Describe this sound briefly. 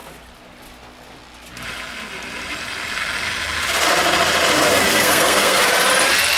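Power drill boring a hole through one-inch foam board insulation for a light receptacle.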